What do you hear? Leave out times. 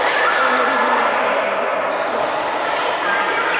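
Badminton rackets striking shuttlecocks.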